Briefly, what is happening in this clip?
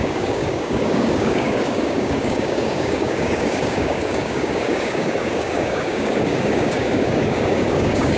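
Surf and small waves washing onto a sand beach, a steady rushing sound.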